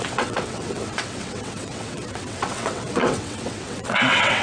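Light scattered clicks and small knocks of a scooter's plastic air box and carburettor being handled and positioned during assembly, one knock louder about three seconds in, followed by a short scraping rustle that fades.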